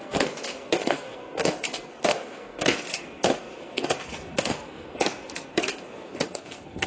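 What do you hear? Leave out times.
Honour guards' boots striking a stone floor in a slow ceremonial march during a changing of the guard.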